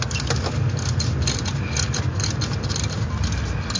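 Socket wrench with a 5/8-inch spark plug socket on an extension, clicking in quick irregular runs as a spark plug is loosened from the cylinder head. A steady low hum runs underneath.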